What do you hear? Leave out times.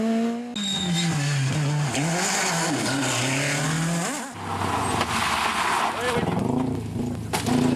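Rally cars on a tarmac stage, one after another, among them a Peugeot 207 rally car: loud engines revving hard, the pitch climbing and dropping over and over through gear changes and lifts for corners.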